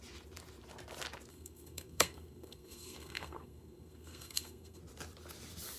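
Sheets of printed paper rustling and shuffling as they are leafed through by hand, with one sharp tap about two seconds in.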